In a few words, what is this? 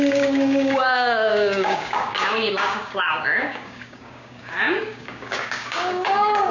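voice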